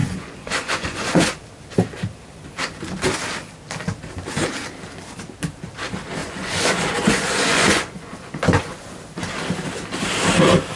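Paperback books being lifted out of a cardboard box and set down on a tabletop: brown packing paper rustling and crinkling in short bursts, with scattered light knocks as books are put down, and a louder, longer rustle near the end.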